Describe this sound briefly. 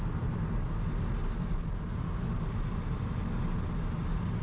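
A 2020 Seat Ibiza 1.0 TSI, a three-cylinder turbo petrol, driving at a steady pace, heard from the driver's seat: a constant low rumble of engine and road noise with no revving or gear changes.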